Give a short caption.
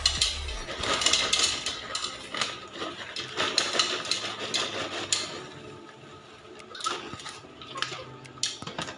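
Microwave popcorn being poured from its paper bag into a plastic bowl: the bag rustles and the popped kernels clatter down into the bowl.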